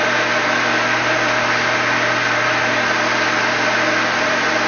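Large exhaust fan of a tornado chamber running steadily: a continuous rush of air with a constant hum underneath.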